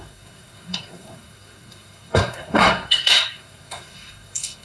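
Metal kitchen tongs and slotted spoons clattering onto a plate: three sharp clinks of metal a little past halfway, with a few faint clicks before and after.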